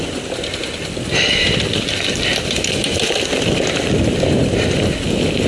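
Mountain bike rolling along a dirt and gravel track: a low rumble of tyres with scattered rattles and clicks from the bike, a few sharper ticks about three seconds in.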